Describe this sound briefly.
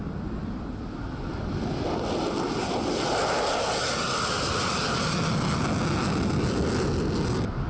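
F-35 Lightning II fighters taking off, with the jet noise of the single afterburning turbofan loud and rushing.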